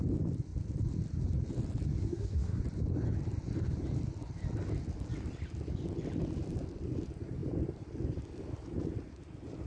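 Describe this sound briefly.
Wind buffeting the microphone outdoors.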